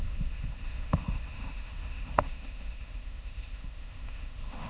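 Water against a plastic kayak hull as it glides, over a steady low rumble, with three sharp knocks, the loudest near the middle. A faint steady high tone runs through the first few seconds.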